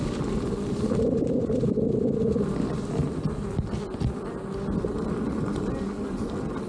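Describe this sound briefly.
Veteran Sherman S electric unicycle's hub motor whining steadily while riding, over wind rumbling on the microphone.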